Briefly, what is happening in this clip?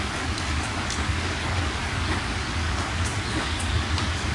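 Steady rain: an even hiss with a low rumble underneath and scattered faint high ticks.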